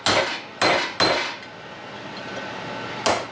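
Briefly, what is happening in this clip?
Hammer striking a steel drift to knock a bearing race out of a mower spindle's cast housing: sharp metal-on-metal blows in quick runs of three to six.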